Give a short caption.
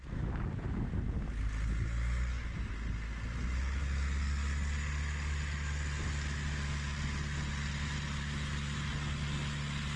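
Timberjack forwarder's diesel engine running as the machine crawls slowly through snow on big tyres.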